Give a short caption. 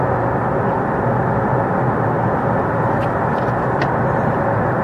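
Several military jet engines running steadily in the distance as the jets taxi and line up on the runway, a continuous rumble with a faint steady hum through it.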